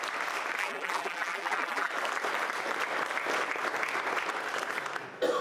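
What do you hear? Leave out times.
Audience applauding.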